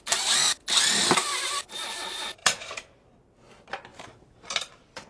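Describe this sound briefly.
Cordless drill-driver backing screws out of a steel battery case.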